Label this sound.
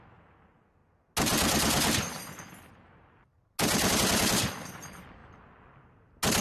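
machine gun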